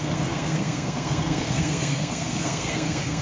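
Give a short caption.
Container freight train behind an electric locomotive passing close by.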